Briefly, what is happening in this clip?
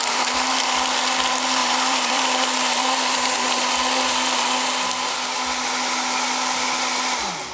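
Sencor blender running on its smoothie setting, blending a thick banana, date and nut mixture.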